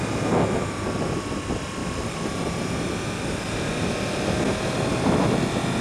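Wind rushing over a helmet-mounted microphone with the 2015 Yamaha YZF-R1's crossplane inline-four running underneath while cruising, its engine note steady and easing slightly in pitch.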